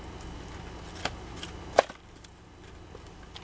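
Handling of a packaged fishing lure and a cardboard box: a few sharp clicks and taps, the loudest a single knock about one and a half seconds in, then lighter ticks.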